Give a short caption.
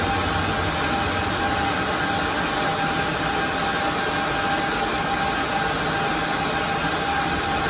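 Steady whir and hiss of cooling fans from a rack of network switches and HP ProLiant DL380p Gen8 servers.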